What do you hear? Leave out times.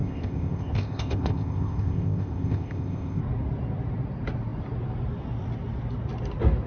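Steady low mechanical hum at a gas station fuel pump.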